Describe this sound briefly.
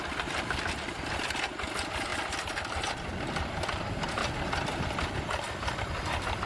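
Yanmar TF85 single-cylinder diesel engine of a two-wheel walking tractor running steadily, with a rapid, even chugging from its firing strokes, as the tractor is driven along on its iron cage wheels.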